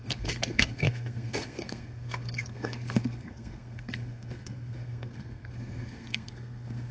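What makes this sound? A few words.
chewing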